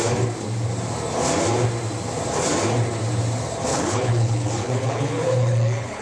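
A locomotive's 16-cylinder diesel engine starting up: a heavy low beat that pulses on and off, with whining tones that swing up and down, then climb steadily near the end as the engine gains speed.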